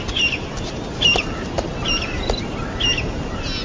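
Wild birds calling: short chirps repeated every half second or so, with a rattling trill near the end. A few faint sharp clicks sound among them.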